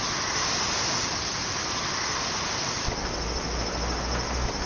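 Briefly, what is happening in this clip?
Steady high-pitched chirring of insects, crickets or similar, as outdoor ambience.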